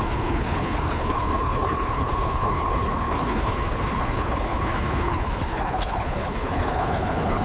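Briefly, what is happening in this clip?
Racing kart engine running hard on track, its whine climbing and falling with engine speed as the kart accelerates and slows.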